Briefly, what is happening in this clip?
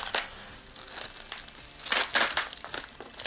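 Packing tape being peeled and ripped off a foam-wrapped package, in several short tearing bursts.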